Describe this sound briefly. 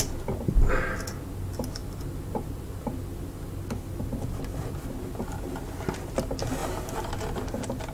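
Light clicks and taps of small plastic figure parts being handled and fitted by hand.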